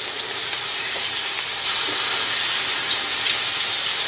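Grated-potato latkes frying in hot oil: a steady high sizzle that grows louder about two seconds in, with small crackles and pops.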